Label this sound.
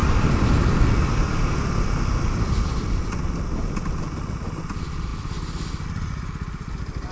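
motorcycle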